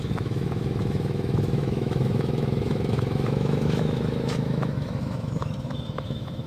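Engine of a small homemade replica jeep running as it drives slowly across dirt, a steady fast pulsing that grows fainter from about five seconds in as the jeep pulls away. A few sharp ticks sound over it.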